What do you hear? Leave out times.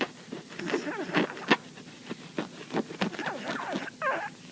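A sleeping Cavalier King Charles Spaniel snoring.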